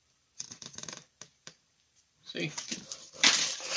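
A cardboard product box being handled, with a few faint rustles and scrapes about a second in and louder rustling near the end.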